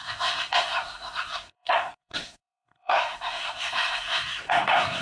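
Chalk writing on a blackboard: a string of scratchy strokes, each starting with a sharp tap of the chalk and fading off, about six in the few seconds.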